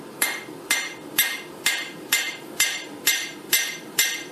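Hand hammer striking red-hot 1/4-inch mild steel round stock on the edge of a steel anvil: about ten evenly spaced blows, roughly two a second, each with a short metallic ring. The blows are flattening the bar's end into the ledge that forms the head of a hook.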